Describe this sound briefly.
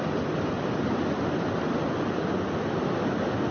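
Steady rushing of river water at a weir, unbroken and even in level.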